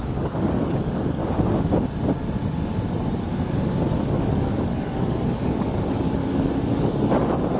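Motorcycle riding at speed: wind noise on the action camera's microphone mixed with engine and road noise.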